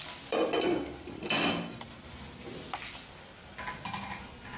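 A metal spoon clattering and clinking against cookware and dishes: a few knocks and scrapes in the first second and a half, the loudest among them, then single sharp clinks about three and four seconds in.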